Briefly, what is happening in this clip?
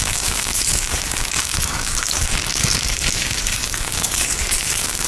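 Mesh stress ball filled with water beads squeezed and kneaded by hand, giving crackling, crinkling squishes and small clicks.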